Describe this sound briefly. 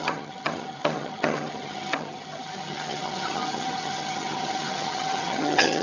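Cleaver chopping frogs on a chopping block.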